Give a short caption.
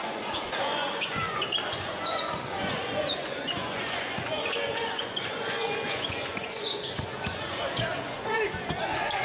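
A basketball being dribbled on a hardwood gym floor, under steady chatter from the crowd in the stands.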